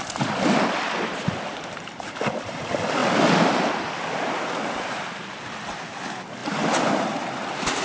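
Small sea waves washing onto a pebble beach, swelling and fading about three times, with a few faint clicks.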